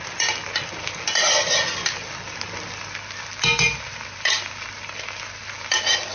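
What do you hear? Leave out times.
Fried rice sizzling gently in a non-stick pot on the hob, with a few sharp clicks and knocks of kitchenware against the pot.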